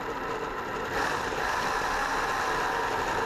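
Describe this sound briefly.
Traxxas Velineon brushless electric motor and geartrain of an RC drift car whining as the car drives, pitch wavering in places, with tyre noise on asphalt, heard close from a camera mounted on the car.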